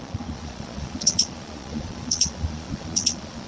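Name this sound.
computer mouse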